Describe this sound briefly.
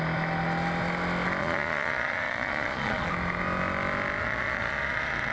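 1978 Honda GoldWing's flat-four engine running under way, with heavy wind and road noise.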